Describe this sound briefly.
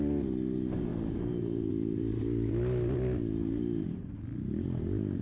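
Apollo RXF 150 pit bike's single-cylinder four-stroke engine running under throttle while being ridden, its pitch rising and falling.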